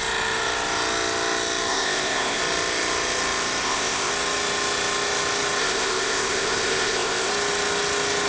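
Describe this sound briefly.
Portable high-pressure washer switched on and running steadily, a constant motor hum over the hiss of the water jet from the spray lance.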